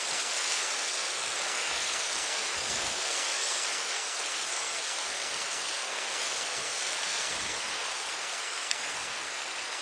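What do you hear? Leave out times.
Steady rushing wash of sea surf along a rocky coast.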